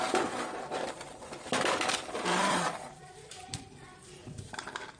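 Plastic toy vehicles knocking and clattering on a concrete floor as they are handled, with a cluster of sharp knocks about two seconds in, then lighter taps.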